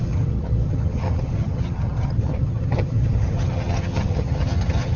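A steady low hum, with faint, scattered rustles from the plastic-film-covered canvas of a diamond painting kit being handled and turned.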